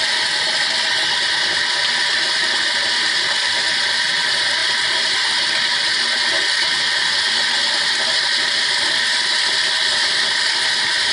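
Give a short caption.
Tap water running steadily into a bathroom sink close by, a continuous hiss with no breaks.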